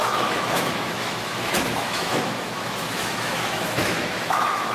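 Bowling balls rolling down wooden lanes with a steady rumble, broken by a few sharp knocks and clatters of balls hitting pins.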